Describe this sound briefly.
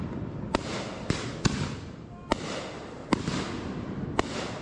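Aerial fireworks launching and bursting one after another.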